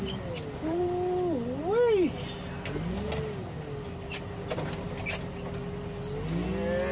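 A heavy machine's engine running steadily while its hydraulics lift and carry a stripped car. The hydraulic whine swoops up and down in pitch about one and a half seconds in, then holds steady.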